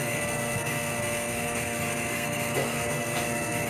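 Vacuum pump running with a steady hum, holding suction on the bagged prosthetic socket so that the resin is drawn down through the lay-up during lamination.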